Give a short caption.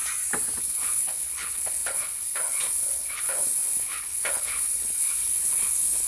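Paint spray gun hissing as paint is sprayed onto a wall.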